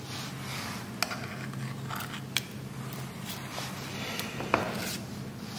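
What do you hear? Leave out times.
Two metal spoons scraping thick chocolate chip muffin batter into paper cups, with about five sharp clicks of metal on metal. A low steady hum runs underneath.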